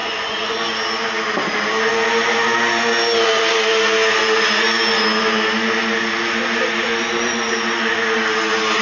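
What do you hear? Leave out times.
RC tricopter's three electric motors and propellers buzzing in flight, the pitch wavering as the throttle is worked.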